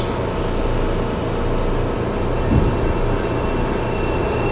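Seibu 9000-series electric train heard from inside a motor car as it pulls slowly away from a station: steady running and rolling noise. There is a single low thump near the middle, and a faint steady high whine from the traction equipment sets in about two-thirds of the way through.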